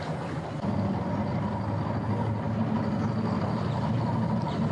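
Johnson outboard motor on a bass boat running at low speed, a steady low hum that grows a little louder about a second in.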